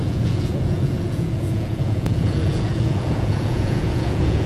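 Subway train running, heard from inside the car: a steady low rumble with a rushing noise over it. A single sharp click a little over two seconds in.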